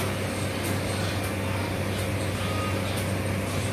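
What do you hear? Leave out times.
Steady low hum with an even hiss that does not change: constant background machine noise in the room.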